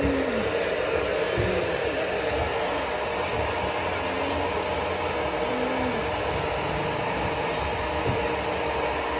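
Handheld iTeraCare terahertz device running, its fan giving a steady blowing whir like a hair dryer.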